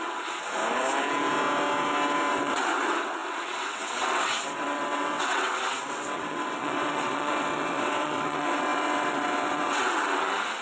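Small grass chopper (forage chaff cutter) driven by a half-horsepower electric motor, running steadily while grass stalks are fed in. About five times its hum sags in pitch and recovers, with a burst of shredding noise, as each handful of grass loads the blades.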